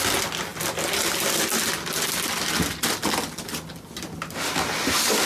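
Plastic compression bag crinkling and rustling as it is folded and pressed flat into a suitcase, with a quieter stretch a little past the middle.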